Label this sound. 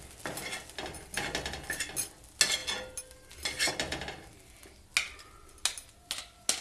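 spatula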